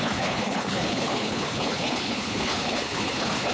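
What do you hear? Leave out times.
Freight train passing at speed, its wheels clacking over the rail joints.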